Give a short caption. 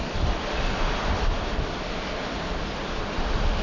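Jet engine noise from a Japan Airlines Boeing 787-8 Dreamliner climbing out after takeoff at climb power: a loud, continuous roar with a deep, wavering rumble underneath.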